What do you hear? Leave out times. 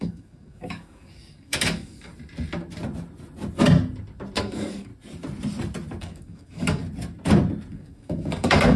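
Metal bottom panel and casing of an over-the-range microwave being handled and fitted back together: a series of irregular knocks and clatters.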